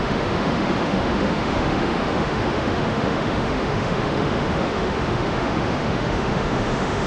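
Steady rushing of a waterfall, even and unbroken, with a single low thump just after the start.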